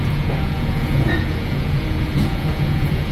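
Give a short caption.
Light clinks of porcelain tableware.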